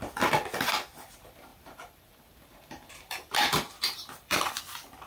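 Perfume box and its packaging being opened and handled by hand: several short, faint rustling scrapes.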